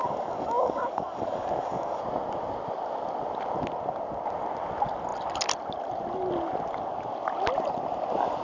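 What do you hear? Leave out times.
Ocean waves washing and churning around a camera at the water's surface, a steady rushing of water with scattered small splashes.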